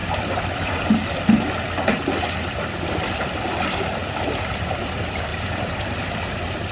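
Water running over a low concrete spillway and someone wading through shallow muddy water, steady and splashy, with two dull thumps a little over half a second in.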